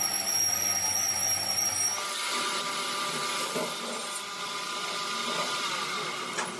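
Machine-shop machinery running with a steady high whine; about two seconds in the sound switches abruptly to a different, lower steady machine hum.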